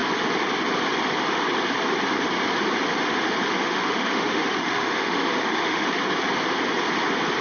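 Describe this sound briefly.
Spring-fed mountain stream running and cascading over rocks: a steady rush of flowing water.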